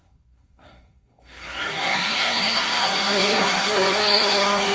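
A small handheld corded power tool, held on the end of a wooden board, starts up about a second in. Its motor whine rises in pitch as it spins up, then runs steady until it cuts off suddenly near the end.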